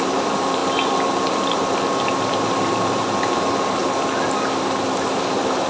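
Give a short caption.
Oil sizzling steadily as potato-and-wheat-flour snacks fry in a pan on low flame, with scattered tiny pops.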